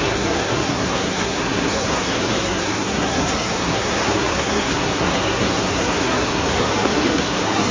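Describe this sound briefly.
Fast white-water mountain river rushing through a narrow rock gorge: a loud, steady roar of water.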